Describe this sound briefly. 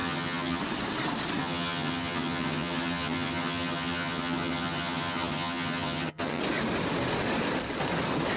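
Hailstorm: a dense, steady hiss of hailstones falling on a street and parked cars.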